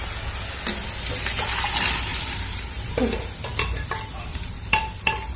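Vegetable curry frying in a wok on a gas stove, sizzling steadily, with a metal ladle stirring it and clicking sharply against the pan several times in the second half.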